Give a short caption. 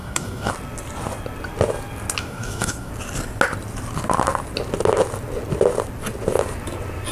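Crunching and chewing of broken baked-clay (terracotta) pot pieces, picked up close by a clip-on mic.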